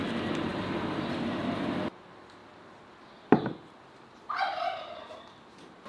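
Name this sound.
animal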